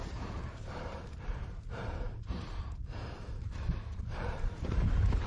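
Rustling movement and heavy breathing close to the microphone over a dense rumble. Near the end comes a short rapid burst of automatic rifle fire, about eight shots in half a second.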